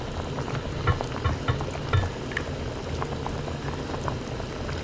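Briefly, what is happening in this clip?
Broth bubbling steadily in a steel hotpot.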